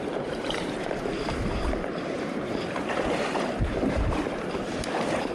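River water splashing and rushing around a landing net as a hooked rainbow trout is brought in, with wind buffeting the microphone and a couple of low thumps about four seconds in.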